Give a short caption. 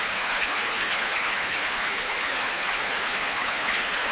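A steady, even hiss of noise with no rhythm or separate events.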